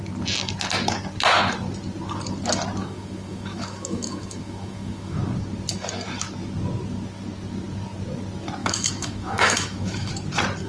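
Black leather pistol holster being handled: soft rubbing and rustling, with a few sharp clicks, the loudest about a second in and another near the end, over a faint steady hum.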